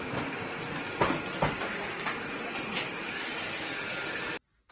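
Robot vacuum cleaner running, a steady noise with a few sharp knocks, cutting off suddenly near the end.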